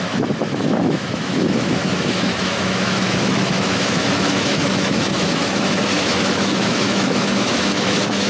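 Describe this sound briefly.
TasRail diesel locomotives working up a grade as they pass close by, their engines loud and steady.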